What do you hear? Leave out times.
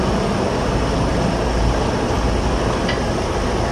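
Semi-tractor's diesel engine running steadily at low speed while the tractor-trailer backs into a parking spot.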